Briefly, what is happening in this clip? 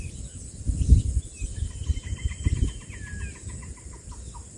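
Outdoor insect ambience: a steady high buzz with rapidly repeated chirps.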